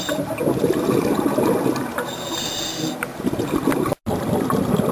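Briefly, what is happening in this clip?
Scuba breathing heard underwater through a regulator.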